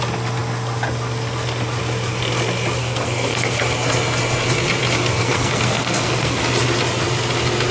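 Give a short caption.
N-scale model locomotive running along the track: a small electric motor whirring steadily.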